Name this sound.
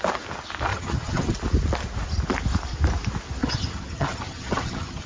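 footsteps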